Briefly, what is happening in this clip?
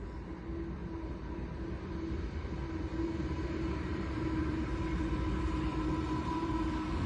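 NR class diesel-electric locomotive hauling a passenger train across a steel girder rail bridge.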